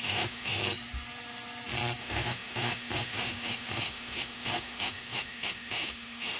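Small rotary grinding tool running with a steady hum as its ball-nosed bit is worked back and forth along a port edge inside a chainsaw cylinder, grinding a chamfer into the plated edge. The strokes come about two to three a second.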